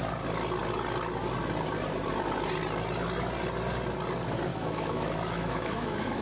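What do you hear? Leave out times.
Steady drone of a passenger boat's engine, heard on board, with water and wind rushing past.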